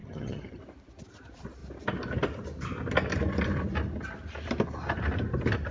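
Rustling handling noise with scattered light knocks and clicks from a handheld camera being moved around, quiet at first and louder from about one and a half seconds in.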